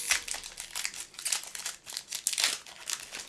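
A trading card pack's wrapper being torn open and handled, crinkling in quick, irregular rustles.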